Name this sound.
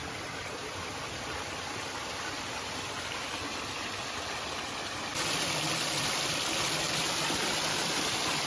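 stream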